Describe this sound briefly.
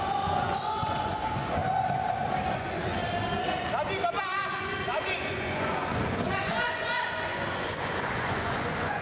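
Basketball game in a large, echoing gym: the ball bounces, sneakers squeak in short high chirps on the court, and players and spectators call out.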